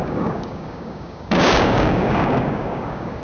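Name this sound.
artillery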